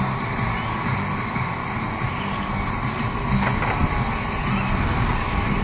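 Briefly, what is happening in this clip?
Electric radio-controlled touring cars lapping the track, their motors giving a faint high whine that rises and falls as they accelerate and pass, over a low steady rumble.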